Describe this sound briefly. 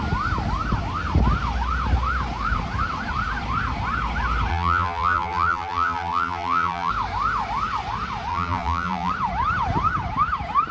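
Emergency vehicle sirens of a fire engine and an ambulance.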